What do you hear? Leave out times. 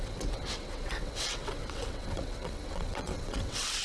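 A small blade scoring and scraping the bottom of a drone's landing gear tube: a run of small scratches and clicks.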